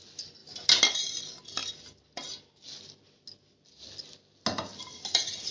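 Metal spoon stirring spiced masala through boiled green peas in a ceramic bowl, making irregular scrapes and clinks against the bowl. Louder scraping near the end as the leftover oily masala is scraped out of a metal pan into the bowl.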